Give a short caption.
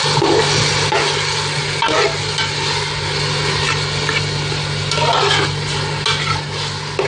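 Chopped tomatoes sizzling in hot oil with onions in a steel pot.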